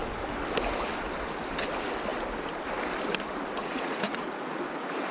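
Swift, high-running creek water rushing steadily around a person's legs as he wades across it, with small sharp splashes now and then.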